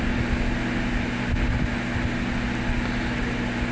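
Steady low hum with an even hiss of room background noise, and a couple of faint low bumps about halfway through.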